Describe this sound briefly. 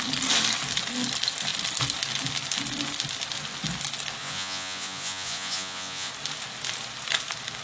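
Food frying in oil in a pan: a steady sizzle with fine crackling.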